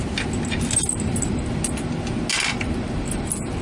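Tarot cards being handled and picked up from a glass tabletop: a few short rustles and light clicks, the sharpest about two and a half seconds in, over a low steady background hum.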